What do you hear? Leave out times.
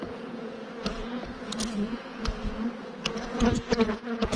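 Honeybee colony buzzing steadily from an open hive, a continuous hum.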